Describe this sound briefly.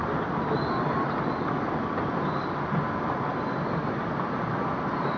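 Steady railway-station ambience under a train shed: people walking with rolling suitcases and city traffic below.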